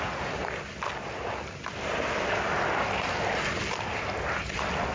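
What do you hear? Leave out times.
Hands squeezing and kneading a thick wet mud slurry in a plastic tub.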